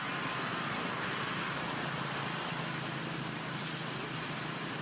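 Steady background noise: a constant hiss with a low hum underneath, and no distinct events.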